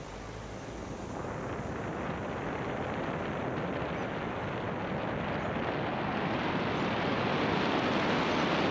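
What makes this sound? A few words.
road noise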